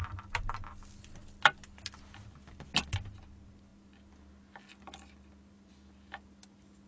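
Scattered clicks, taps and light rustling of things being handled at a table, busiest in the first half with two sharper clicks, then only a few faint ticks. A steady low hum runs underneath.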